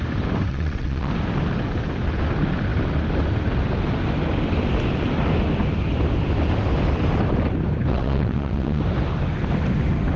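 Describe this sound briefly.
Wind buffeting the microphone while riding a bicycle.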